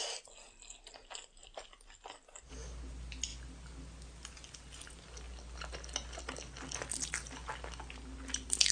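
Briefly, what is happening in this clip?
Close-miked chewing of creamy alfredo spaghetti: wet mouth clicks and smacks at irregular intervals.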